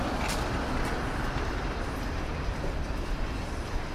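Steady rumble of road and engine noise inside a moving car, picked up by a dashcam as the car rolls slowly toward a red light.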